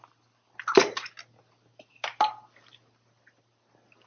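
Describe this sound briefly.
Ignition coil packs being worked loose and pulled from the spark plug wells of a VW 2.0T TSI engine by hand: about six separate bursts of short plastic clicks and rubbing noises, with quiet gaps between them.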